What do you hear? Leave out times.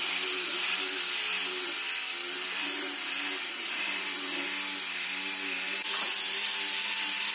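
Electric angle grinder running a wet diamond polishing pad over a marble slab.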